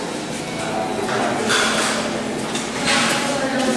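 Indistinct voices of people in a busy shop, with two short rushes of noise, one about halfway through and one near the end.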